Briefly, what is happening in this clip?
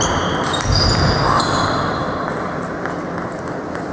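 Table tennis ball clicking back and forth between the rackets and the table in short rallies, each bounce with a bright little ping. The rallies come in several bursts separated by pauses, over a steady hubbub of the sports hall.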